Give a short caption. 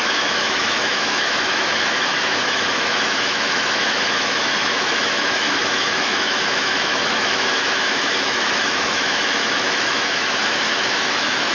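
John Deere 5320 tractor's diesel engine and its PTO-driven John Deere 270 disc mower running while mowing grass hay: a loud, steady mechanical noise that does not change.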